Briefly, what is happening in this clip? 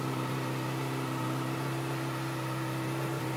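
2009 Kawasaki Ninja ZX-6R's inline-four engine, just started.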